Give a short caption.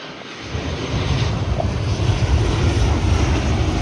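Southwest Airlines Boeing 737 jet passing low overhead on landing approach: a rushing engine noise that builds.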